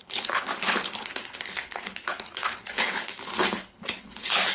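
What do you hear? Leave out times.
Cardboard shipping box being opened by hand, with its packing crumpled: a run of irregular crunches, rips and crinkles.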